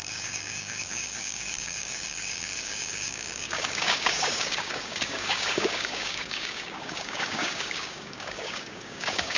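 A fishing reel's ratchet buzzing steadily as line runs. About three seconds in, a hooked salmon thrashes and splashes in the shallows as it is beached, with another short burst of splashing near the end.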